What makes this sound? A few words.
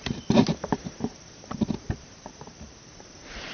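footsteps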